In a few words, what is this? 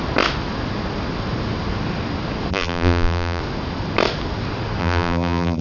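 fart noise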